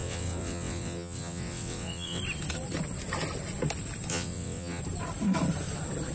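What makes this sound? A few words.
fish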